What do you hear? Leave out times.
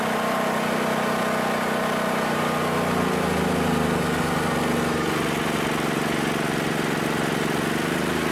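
Yamakoyo SH7000DXE generator's 13 hp single-cylinder engine running steadily on natural gas alone, its flow set by hand through a valve with no gas regulator.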